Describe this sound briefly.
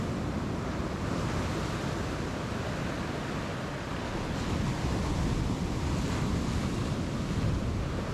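Sea surf breaking and washing up a sandy beach.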